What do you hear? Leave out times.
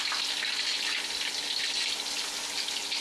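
Flour-and-cornstarch-battered shrimp deep-frying in hot oil in a wok: a steady crackling sizzle full of small pops. This is the shrimp's first fry.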